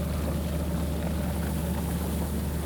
the sounds of the machinery next to the building where are cleaned the ash waters running from the chemopetrol factory Zaluží